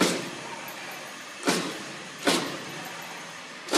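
Silicon steel lamination cutting machine punching and shearing a strip: four sharp strokes at uneven intervals over a steady machine hum.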